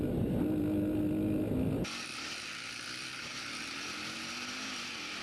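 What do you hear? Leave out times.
Dirt bike engine running steadily at speed, close to the mount, its pitch wavering slightly with the throttle.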